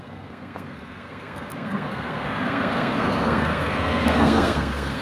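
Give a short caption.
A motor vehicle passing on the road.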